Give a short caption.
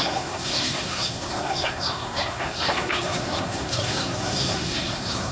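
Flock of red junglefowl clucking as they feed, with scattered sharp pecking clicks and the odd wing flap.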